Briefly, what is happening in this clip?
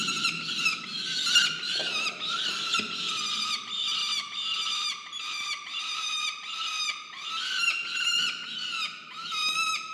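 Peregrine falcons screaming.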